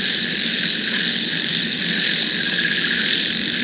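Steady faint hiss of background room noise, with no distinct events.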